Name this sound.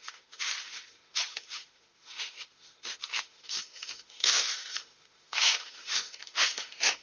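deer footsteps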